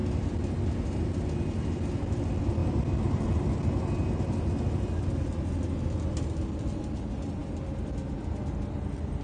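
Coach running, heard from inside the passenger cabin: a steady low rumble of engine and road noise as the bus drives.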